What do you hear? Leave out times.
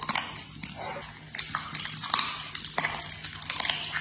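A dog licking and chewing raw meat from a hand: wet, smacking mouth sounds and irregular chewing clicks.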